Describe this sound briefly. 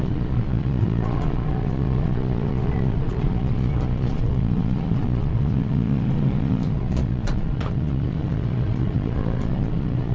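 Kubota M7060 tractor's diesel engine running steadily.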